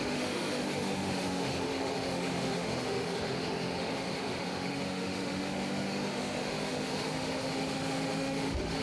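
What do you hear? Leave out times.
Small motor of a model-scale tractor and its wheat thresher running steadily, with a whine that wavers slightly in pitch over a hiss.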